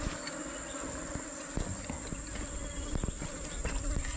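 Steady high-pitched drone of an insect chorus, with a few sharp knocks through the middle and near the end.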